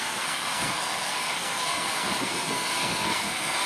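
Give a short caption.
John Deere 6250R tractor's six-cylinder diesel engine running under load as it pulls a seven-furrow plough through the soil, growing steadily louder as it approaches.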